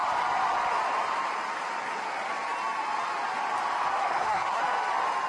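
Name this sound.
audience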